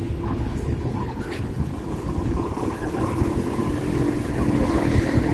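Street traffic with a steady low rumble. A passing vehicle's engine hum builds over the second half, getting louder near the end.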